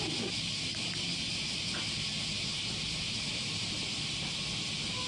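Steady chorus of summer cicadas, a dense, even, high hiss without a break.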